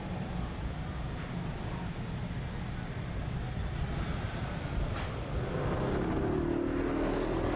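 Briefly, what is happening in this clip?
City street ambience with road traffic running steadily.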